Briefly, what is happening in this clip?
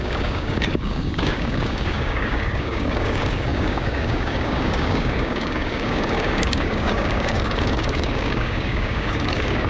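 Wind buffeting the microphone of an action camera on a mountain bike riding down a rocky dirt track, a steady low rumble mixed with the rattle and crunch of the tyres and bike over loose stones.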